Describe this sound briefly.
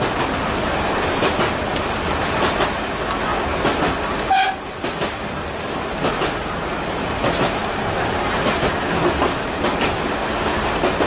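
Diesel multiple unit running along jointed branch-line track, heard from the cab.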